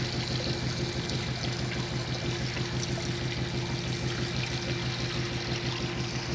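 A concentrating (shaking) table running as it separates ground circuit-board copper: water trickles and pours from the feed launder across the riffled deck over a steady mechanical hum and a fast, even pulsing. The sound cuts off abruptly near the end.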